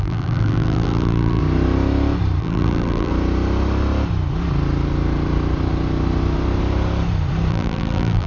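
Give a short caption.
A Ducati Monster's V-twin engine, heard from the rider's seat while under way.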